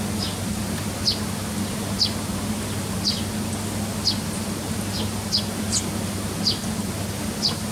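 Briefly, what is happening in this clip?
Eurasian tree sparrows chirping.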